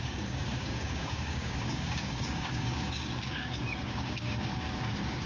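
Pakistan Railways diesel-electric locomotive no. 4566 running in slowly with a passenger train. Its diesel engine drones steadily at close range as it passes.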